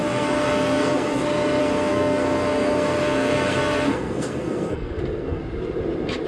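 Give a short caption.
Forging press running as it squeezes a glowing steel billet between its dies: a steady machine hum with a few held tones and scattered sharp clicks.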